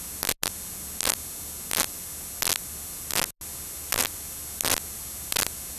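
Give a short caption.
Blank VHS tape playing back.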